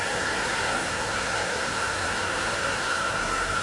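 A long, slow breath, heard as a steady soft hiss lasting the whole few seconds. It is the breathing of a seated costal-breathing exercise done with the core held engaged.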